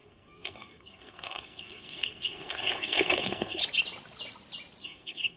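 Rustling and clicking handling noise: a single sharp click a little after one second, then a cluster of rustles and clicks, loudest about three seconds in. Behind it, steady rhythmic insect chirping.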